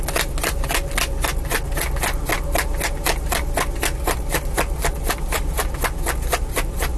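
A deck of tarot cards being shuffled by hand: a steady run of light card clicks, about five a second.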